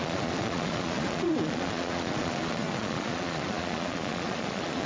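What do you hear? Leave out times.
Steady wash of sea surf breaking on a beach, swelling slightly now and then.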